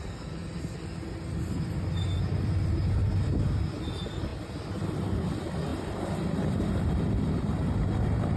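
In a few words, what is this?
aircraft engine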